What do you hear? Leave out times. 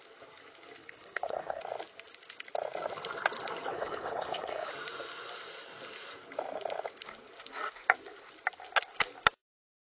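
Water gurgling and bubbling in uneven bursts.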